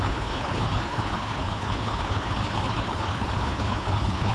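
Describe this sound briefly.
Class 150 Sprinter diesel multiple unit approaching.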